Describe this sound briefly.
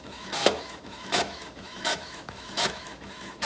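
Desktop printer printing a page.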